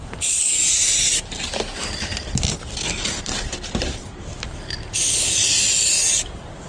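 Aerosol can of gold spray paint spraying in two short bursts of hiss, each about a second long, the second about four and a half seconds in. A few light knocks fall between the bursts.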